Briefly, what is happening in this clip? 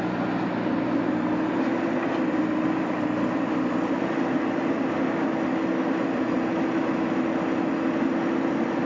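JCB backhoe loader's diesel engine running steadily while the backhoe arm digs earth, its hum shifting slightly in pitch a few times.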